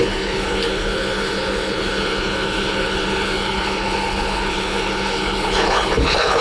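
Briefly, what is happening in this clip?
Knocks and clatter of metal parts being handled.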